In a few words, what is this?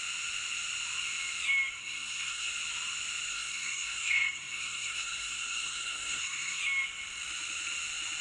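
cicadas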